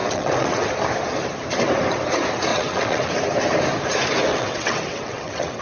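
Steady roar of strong cyclone wind, swelling and easing, with scattered short crackles.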